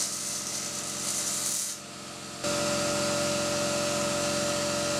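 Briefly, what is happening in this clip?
MIG welder tack-welding steel angle-iron legs.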